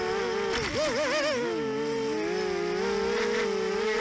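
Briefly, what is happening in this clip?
Four Lumenier FX-2206 2000kv brushless motors of a QAV250 mini quadcopter spinning Gemfan 5x3 props, heard close up from the onboard camera.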